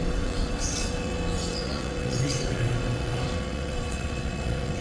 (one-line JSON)
{"title": "Carrer de les Eres, Masriudoms, Tarragona, Spain - Masriudoms Gathering of Elders & Birds", "date": "2017-10-23 15:30:00", "description": "Recorded on a pair of DPA 4060s and a Marantz PMD661", "latitude": "41.02", "longitude": "0.88", "altitude": "200", "timezone": "Europe/Madrid"}